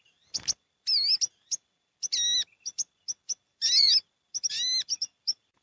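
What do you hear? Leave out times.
Sogok ontong sunbirds calling: many short, sharp, high chirps in quick runs broken by brief pauses. It is the busy chatter of several birds gathered together, used as a lure call for catching the species.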